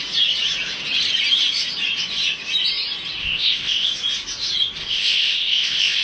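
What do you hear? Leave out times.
A large flock of budgerigars chattering and warbling without pause: a dense, high twittering of many birds at once.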